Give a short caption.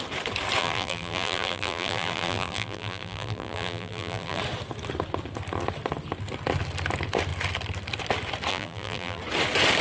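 Dry areca palm leaf strips rustling and crackling as they are handled and woven into a broom with thin plastic strips.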